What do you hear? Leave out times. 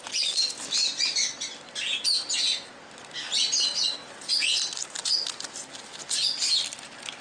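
Peach-faced lovebird biting and tearing paper into strips with its beak: many short, crisp crinkling tears in quick irregular runs, with brief high chirps mixed in.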